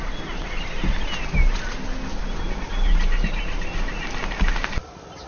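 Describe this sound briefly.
Outdoor ambience of birds chirping.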